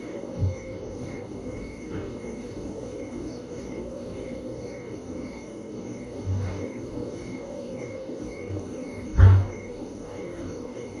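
Steady room noise with faint high pulsing tones, broken by a few dull knocks; the loudest knock comes about nine and a half seconds in.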